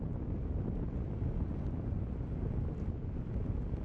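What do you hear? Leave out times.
Loud, blustery wind buffeting the microphone of a GoPro on a moving e-scooter, mixed with the rumble of the scooter's wheel rolling over a rough dirt farm track.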